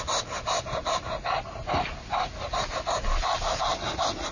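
Shih Tzu panting rapidly with her tongue out, about five short, faint pants a second, out of breath after a run of zoomies.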